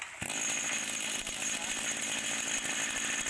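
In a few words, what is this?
brush cutter engine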